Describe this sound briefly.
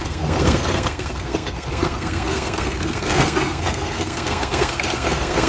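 Tissue and packing paper rustling and crinkling as hands dig through it to unwrap china plates, a dense, irregular run of crackles without a break.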